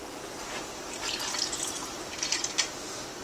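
Liquor poured from a small measuring cup into a glass of ice: faint pouring and trickling in the middle, with a light click near the end.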